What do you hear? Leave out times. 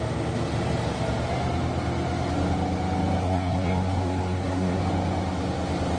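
Honda BF350 5.0-litre V8 four-stroke outboard running at speed, with water rushing past the hull. The engine pitch steps up several times.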